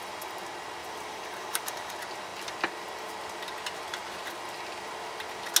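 Screwdriver turning the small mounting screws that fix a hard drive into a PC case's steel drive cage: scattered light clicks and ticks, a few sharper ones about two and three seconds in and near the end, over a steady hiss.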